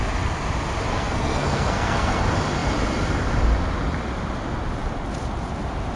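Street traffic noise with a vehicle swelling past about one and a half to two and a half seconds in, over a low, uneven wind rumble on the microphone.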